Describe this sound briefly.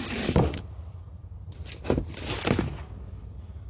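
Handling noise: scattered clicks and two longer rustles of plastic.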